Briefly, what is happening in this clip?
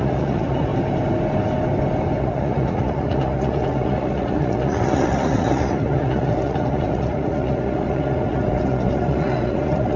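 Steady engine drone and road noise heard inside the cab of a vehicle driving along a highway.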